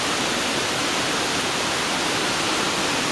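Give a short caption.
Heavy rain pouring steadily while muddy floodwater rushes along a path. The small drainage channel has overflowed and cannot carry the volume of water.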